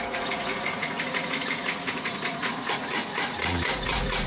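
Hydraulic floor jack being pumped by hand, a quick run of evenly spaced clicks and clanks from the pump and handle as it lifts the car's rear corner.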